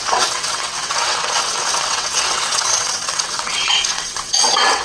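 A thin batter crepe sizzling in a ghee-greased nonstick pan while a spoon pushes and spreads chicken filling across it, with a few louder spoon scrapes and knocks near the end.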